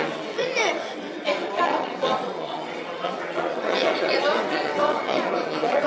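Many people talking at once around dinner tables: a steady hubbub of overlapping chatter in a large room.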